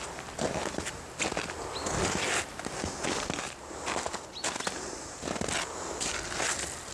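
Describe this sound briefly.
Footsteps crunching and rustling through dry, matted grass, with irregular crackles.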